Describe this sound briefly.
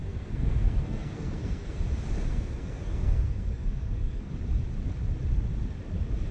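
Wind buffeting the microphone, with small waves washing on the shore.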